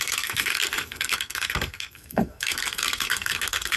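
A small Tim Holtz Mica spray bottle being shaken by hand, giving a fast, dense rattling clatter that pauses briefly about one and a half seconds in and then resumes.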